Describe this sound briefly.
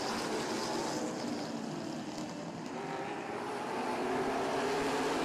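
A field of late-model stock cars racing on a short oval just after a restart, their V8 engines swelling and fading in repeated waves as the pack accelerates and passes.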